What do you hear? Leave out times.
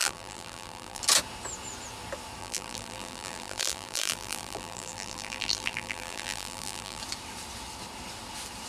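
Hive tool prising a wire queen excluder off the top of a beehive's brood box.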